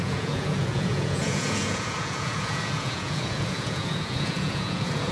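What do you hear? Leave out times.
Steady, loud din of a pachinko parlor: many machines' sounds and steel balls running together into one continuous wall of noise.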